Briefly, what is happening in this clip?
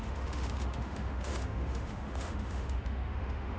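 Steady low rumble of outdoor street ambience with car traffic, and now and then a short crinkle of aluminium foil and a paper bag being handled.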